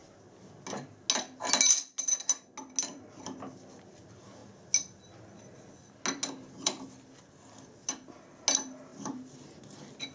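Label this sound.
die holder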